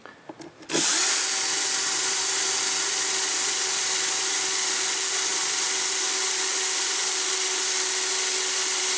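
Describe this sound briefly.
Cordless drill/driver with a small twist bit drilling into the metal pin of a worn windshield-wiper linkage joint: a steady motor whine that rises quickly in pitch each time it starts.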